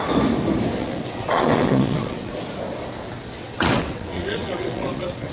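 Ten-pin bowling alley noise: repeated crashes and rumbles of balls and pins from the lanes, with a sharp knock about three and a half seconds in, over background voices.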